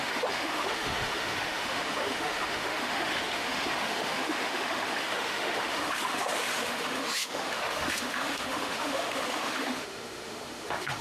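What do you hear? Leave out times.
Shallow stream running over rocks: a steady rush and splash of water.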